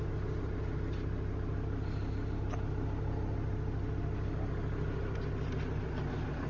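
Steady low rumble of a vehicle engine running, heard from inside the caravan, with a few faint clicks.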